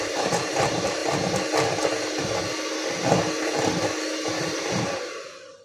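Electric hand mixer running steadily, its beaters churning cream cheese batter with a freshly added egg in a glass bowl. The motor winds down and stops near the end, followed by one sharp click.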